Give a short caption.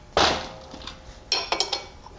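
Hammer driving a steel punch against the interference-fit pinion pins of a Powerglide planetary carrier to knock out the long gears. The sharp metal-on-metal strikes come in three long runs of rapid blows, with short pauses between.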